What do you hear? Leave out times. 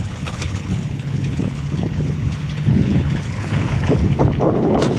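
Three-seat chairlift passing a tower.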